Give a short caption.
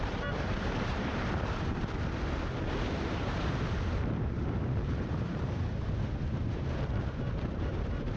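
Loud, steady wind buffeting on the microphone from riding a Yamaha R15 motorcycle at about 100 to 118 km/h, with the bike's single-cylinder engine running underneath.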